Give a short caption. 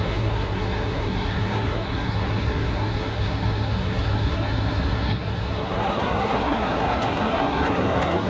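Heritage diesel locomotive running, with a steady low engine drone.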